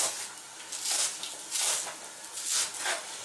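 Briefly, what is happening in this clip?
Chef's knife slicing spring onions diagonally on a plastic cutting board.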